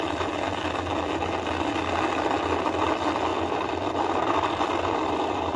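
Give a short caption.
Astra Rocket 3.3's first stage of five Delphin kerosene engines running at liftoff and through the climb.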